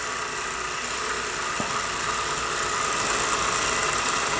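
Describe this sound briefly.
A Microcosm aeolipile (Hero's engine) model running under steam: the brass sphere spins on its pivot as steam jets out of its nozzles, making a steady hissing whir that grows gradually louder.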